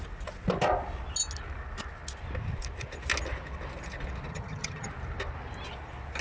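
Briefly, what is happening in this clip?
Cordless drill with a step drill bit boring holes through the side of a barrel.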